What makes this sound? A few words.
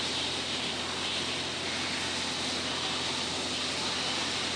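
machinery hum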